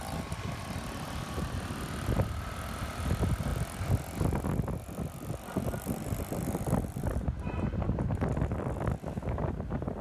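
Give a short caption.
Road noise from riding on a motorbike through city traffic: the bike's engine running.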